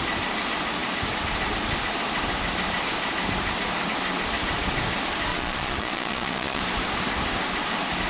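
Steady rushing noise with a faint high whine, even in level throughout.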